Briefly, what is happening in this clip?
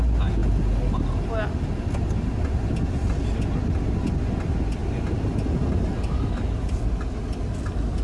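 Engine and road noise heard inside the cab of a Mazda Bongo van driving slowly.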